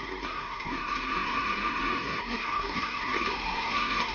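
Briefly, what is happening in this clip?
Dirt bike engines idling.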